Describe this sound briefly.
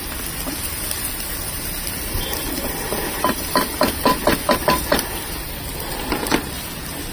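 A metal utensil clinking against a cooking pot.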